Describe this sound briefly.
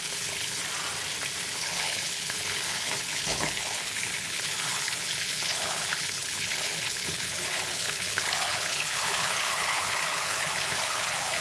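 Hot oil sizzling steadily around two whole fish frying in a pan.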